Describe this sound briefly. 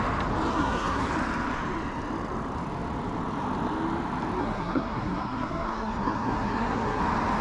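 Road traffic on a wet road: cars passing in the next lane, each a hiss of tyres on wet pavement that swells and fades, several times over a steady low rumble.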